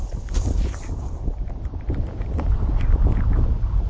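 Wind buffeting the microphone with a constant low rumble, over scattered footsteps squelching and splashing on a waterlogged, muddy road.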